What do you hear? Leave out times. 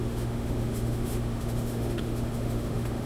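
Pencil writing on paper: faint, short scratching strokes over a steady low hum.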